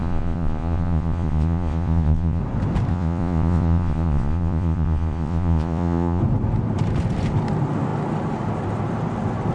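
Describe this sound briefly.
2005 Corvette Z51's LS2 V8 running under way with tyre and road noise, heard from inside the cabin.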